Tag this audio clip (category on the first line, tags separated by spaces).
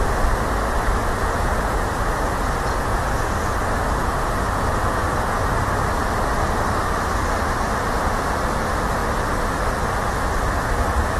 Soundscapes > Nature
soundscape meadow phenological-recording alice-holt-forest nature raspberry-pi natural-soundscape field-recording